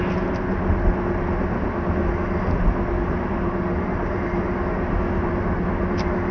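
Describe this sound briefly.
Road and engine noise inside a moving car's cabin.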